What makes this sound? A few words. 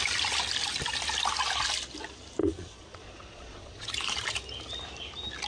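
pouring liquid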